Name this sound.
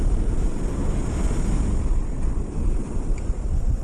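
wind and surf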